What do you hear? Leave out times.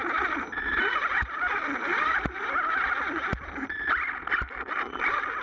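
HPI Savage Flux brushless electric RC monster truck crawling over river rocks: a loud, wavering motor and drivetrain whine.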